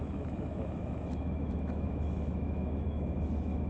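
Steady low rumble of a distant railway locomotive, slowly growing louder, with a thin steady high whine over it.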